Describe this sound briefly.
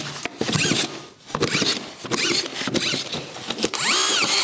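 Cordless autofeed drywall screw gun driving collated screws through drywall into OSB. The motor whines up and down in short runs, one per screw, about a dozen in all, with knocks in between.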